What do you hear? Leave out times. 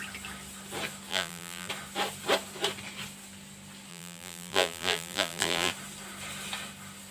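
Grated cucumber being pressed through a plastic sieve to strain out its juice: irregular scraping and tapping on the sieve, with wet liquid sounds.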